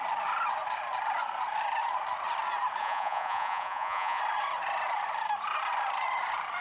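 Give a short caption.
A large flock of sandhill cranes calling all at once: a continuous, dense chorus of many overlapping calls.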